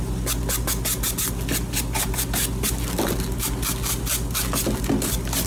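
A paintbrush dabbing and scratching across a glitter-coated purse in quick, irregular short strokes, several a second, over a steady low hum.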